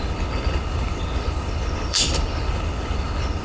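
Revolver dry-firing: a single sharp metallic click about two seconds in as the hammer falls on an empty chamber, the gun being unloaded.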